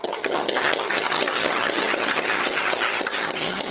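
Audience applauding: many hands clapping together, breaking out all at once.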